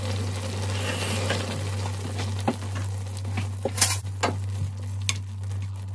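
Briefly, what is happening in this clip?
Noodle stew with tofu and spam sizzling and bubbling in a pan on the hob, a steady hiss broken by a few sharp clicks.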